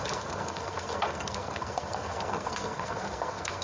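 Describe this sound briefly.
Steady hiss and crackle of burning fire, with a few sharper pops at irregular moments.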